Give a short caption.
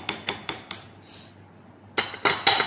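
A plastic spoon knocks and scrapes against a bowl while stirring a thick, creamy dessert mixture.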